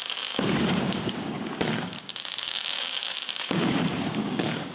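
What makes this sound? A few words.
firecrackers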